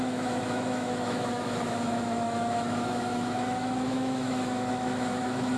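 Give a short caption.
Tractor-driven single-row forage harvester running steadily while it chops standing maize and blows the chopped silage out through its spout. The sound is a loud, steady droning hum whose pitch wavers slightly up and down.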